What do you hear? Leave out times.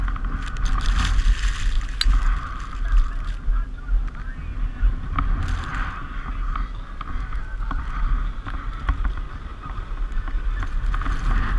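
Sled runners sliding over a packed-snow toboggan run: a steady hiss over a low rumble.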